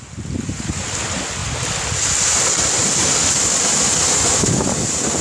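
Small ocean waves breaking and washing up the beach, with wind buffeting the microphone as a gusty low rumble. The surf's hiss swells about two seconds in and eases near the end.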